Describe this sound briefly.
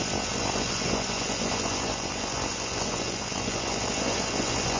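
Ultrasonic cleaning tank running: a steady, loud buzzing hiss from the transducers and the cavitating water, with several steady tones held throughout.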